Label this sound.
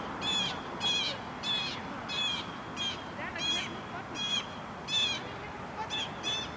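bird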